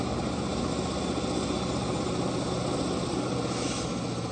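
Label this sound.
diesel locomotive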